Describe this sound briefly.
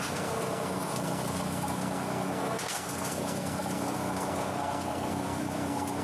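Tractor engine and the belt-driven hammer mill it powers running steadily, pulverizing dry clay into powder.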